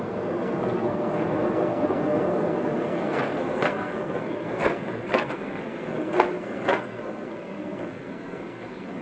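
A passenger train running on rails: a steady rumble, and from about three seconds in, three pairs of sharp clacks as the wheels cross rail joints.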